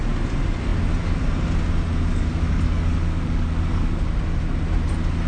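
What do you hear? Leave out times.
Bus's diesel engine running under way, heard from inside the cab along with road noise.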